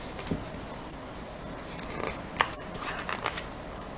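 Pages of a picture book being turned and handled: paper rustling with a few sharp flicks, the loudest about two and a half seconds in.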